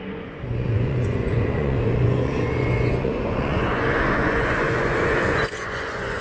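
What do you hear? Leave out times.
Small motor scooters running past on the road, engines and tyres, with the broad rush of a Bombardier CRJ-1000 regional jet passing low on its landing approach.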